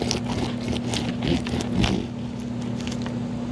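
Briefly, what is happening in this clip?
Fish being filleted on a table with a dull knife.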